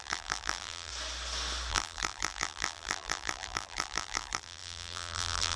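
VFC MP5A5 airsoft electric gun firing two strings of rapid shots, about six cracks a second: about eight shots, a pause of over a second, then about sixteen more.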